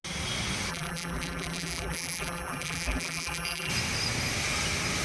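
Steady road traffic moving through floodwater: auto-rickshaw and motorcycle engines running at low speed and tyres splashing through the water, over a continuous low rumble.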